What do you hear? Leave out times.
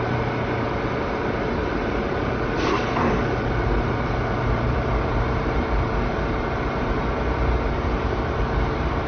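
New York City subway A train standing at the platform, its onboard equipment humming steadily.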